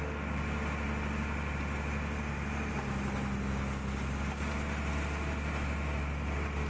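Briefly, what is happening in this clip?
Mitsubishi hydraulic excavator's diesel engine running steadily under working load, heard from the operator's cab as the boom and bucket dig mud out of a ditch. Its note shifts slightly as the hydraulics work.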